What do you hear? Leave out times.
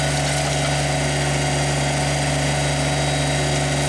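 Kubota BX25D compact tractor's three-cylinder diesel engine running at a steady speed while the backhoe and its stabilizers are worked.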